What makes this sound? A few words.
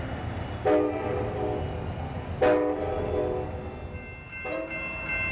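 train horn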